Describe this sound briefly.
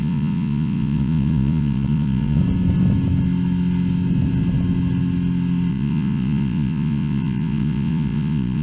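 Steady drone of an open-cockpit ultralight aircraft's engine and propeller in flight, holding an even pitch, with wind buffeting the microphone in irregular low gusts.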